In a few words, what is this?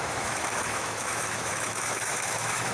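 paper wrapper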